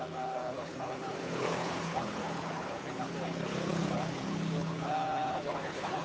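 People talking, over a steady low hum from a motor.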